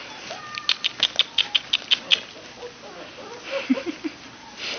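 A quick run of about nine sharp mouth clicks, like the clicking or kissing noises used to call puppies, then a few short, soft puppy whimpers near the end.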